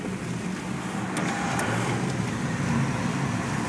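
Car interior noise while driving: a steady low engine and road hum, with a short click right at the start and a couple of faint ticks around the middle.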